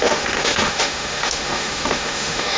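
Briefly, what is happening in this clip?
Two kittens scuffling on a hardwood floor: scattered light taps and clicks from paws and claws, over a steady background hiss.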